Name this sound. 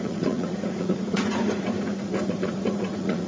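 clicks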